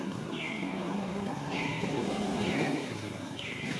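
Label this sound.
animal call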